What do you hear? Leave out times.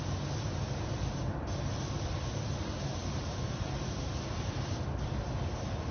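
Compressed-air paint spray gun hissing as it sprays paint onto a truck chassis. The hiss breaks off for a moment about a dozen times as the trigger is let go and pulled again, over a steady low rumble from the spray booth's ventilation.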